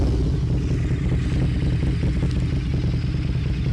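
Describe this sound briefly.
Harley-Davidson V-Rod's liquid-cooled V-twin running through a 2-into-1 exhaust: it idles steadily.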